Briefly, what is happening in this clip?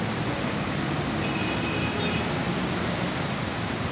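Steady hiss of heavy rain falling on the road, mixed with the wash of vehicles driving over wet tarmac.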